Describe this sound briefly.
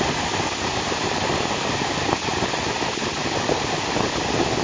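Ocean surf breaking and washing up a sandy beach.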